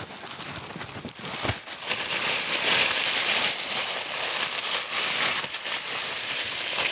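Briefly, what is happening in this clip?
Clear plastic bag crinkling and crackling as it is handled.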